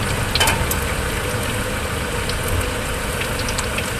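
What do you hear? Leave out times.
Hot oil bubbling and sizzling as skewered fishballs deep-fry in a stainless steel pot, over a low steady rumble. A few sharp clicks cut through.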